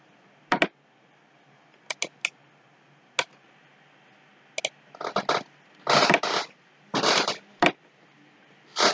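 Computer mouse clicks, single and in quick pairs, then several longer scraping bursts from the mouse in the second half, over a faint steady room hum.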